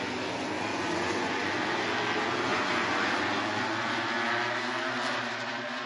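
A pack of MotoGP race motorcycles, 1000 cc four-cylinder four-stroke engines at high revs, passing one after another with overlapping, shifting engine notes. The sound fades over the last couple of seconds as the bikes pull away.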